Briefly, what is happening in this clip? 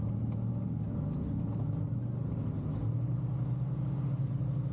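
A motor vehicle's engine running continuously under way, its pitch rising and falling gently with the throttle.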